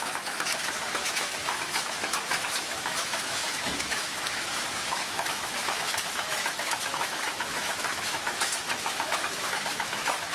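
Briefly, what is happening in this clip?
Steady patter of a mass of marathon runners' footsteps on wet pavement, with discarded plastic drink cups crackling underfoot.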